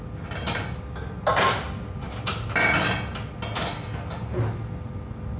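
Kitchenware clattering as it is handled: about five knocks and rattles of dishes and utensils, the loudest two near one and a half and two and a half seconds in, some ringing briefly.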